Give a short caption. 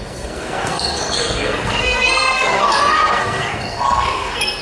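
Basketball game play on a hardwood court: sneakers squeaking, the ball bouncing and players' voices.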